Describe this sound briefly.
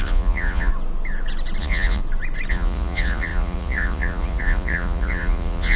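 Jacobin cuckoos (pied crested cuckoos) calling to one another from a wire.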